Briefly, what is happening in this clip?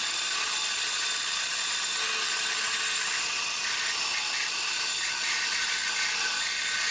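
Benchtop band saw running and ripping through a log section along its fence: a steady sawing hiss, strongest in the highs.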